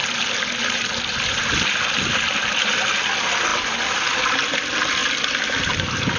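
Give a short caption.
Water pouring steadily in a continuous gush from a plastic water jug into a large cooking pot.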